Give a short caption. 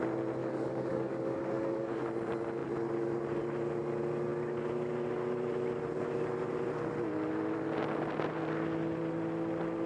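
Motorcycle engine accelerating.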